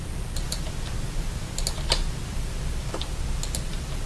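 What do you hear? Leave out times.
Scattered, irregular clicks of a computer mouse and keyboard keys over a steady low hum from the recording setup.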